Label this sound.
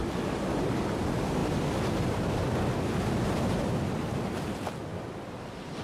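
ocean waves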